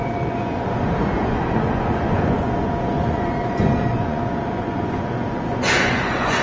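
Yokohama Blue Line 3000A subway train standing at an underground platform with a steady machinery hum. About five and a half seconds in there is a short hiss of air, the brakes releasing just before the train pulls away.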